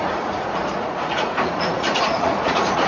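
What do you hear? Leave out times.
Passenger train rolling across a steel truss bridge, heard at an open carriage window: a steady running rumble with irregular sharp clacks and knocks from the wheels and track.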